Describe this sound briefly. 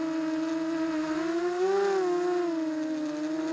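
ZMR250 racing quadcopter's four brushless motors and propellers, picked up by its onboard camera, running as a steady high whine.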